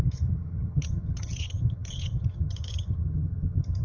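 Front drag of a KastKing Centron 4000 spinning reel being worked by hand, giving a run of irregular ratcheting clicks that thin out near the end, over a low handling rumble.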